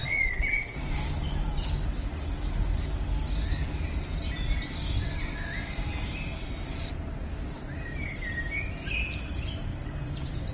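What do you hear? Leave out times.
Small birds chirping and twittering on and off, over a steady low rumble of background noise.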